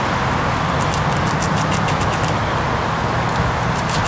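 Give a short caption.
American red squirrel gnawing on a nut.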